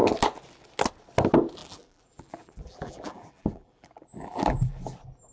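Plastic shrink wrap crinkling as it is pulled off a cardboard trading-card box, with scattered clicks and knocks from the box being handled and cut open.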